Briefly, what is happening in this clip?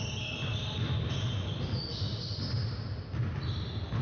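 Indoor basketball game: a ball bouncing on a gym floor, short high-pitched squeaks, and players' voices, all echoing in a large hall.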